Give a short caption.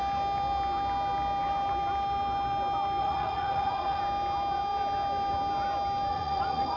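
Football TV commentator's goal call: excited fast shouting with falling cries.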